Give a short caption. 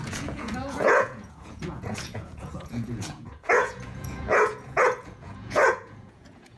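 An upright vacuum cleaner running with a steady high whine while a puppy yaps at it over and over; the vacuum cuts off suddenly.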